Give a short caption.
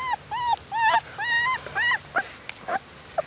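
Cane Corso puppy whimpering.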